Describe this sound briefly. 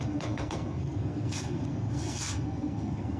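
Steady low hum of bakery machinery, with scattered sharp clicks and knocks of work over it.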